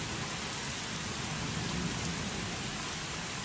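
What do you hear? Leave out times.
Heavy thunderstorm rain pouring steadily, an even rushing hiss.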